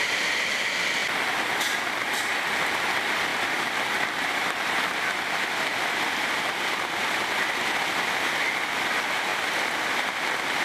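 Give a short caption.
Heavy rain falling steadily onto a flooded road, a dense, even hiss of drops splashing into standing and running water.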